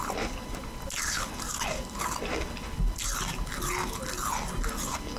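Close-up chewing of powdery ice, crunching between the teeth in a run of gritty crunches every half second or so.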